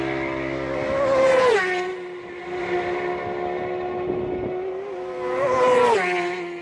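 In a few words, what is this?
racing motorcycle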